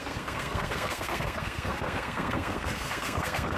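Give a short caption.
Passenger train running at speed, heard from the carriage: a steady rush of wheels on rails and wind, with constant rattling.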